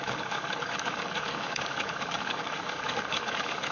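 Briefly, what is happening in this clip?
Mercury 25XD two-stroke outboard motor running under way on a small jon boat.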